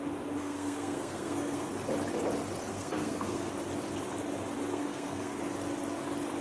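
A glazed terracotta lid lifted off a clay cooking pot, with a couple of light knocks about two and three seconds in, over a steady hiss and low hum.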